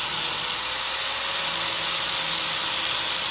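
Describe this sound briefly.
Angle grinder running and grinding on the teeth of a steel truck differential pinion gear: a steady whine over a continuous grinding hiss.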